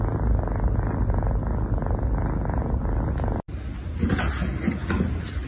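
Tabby kitten purring steadily in a close, even pulse; it cuts off suddenly a little past halfway, followed by a few soft knocks and clicks.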